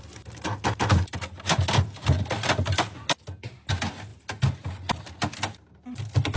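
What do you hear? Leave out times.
Aluminium soda cans and plastic drink bottles being set into clear plastic fridge organizers and onto shelves: a quick, irregular run of clicks, taps and knocks.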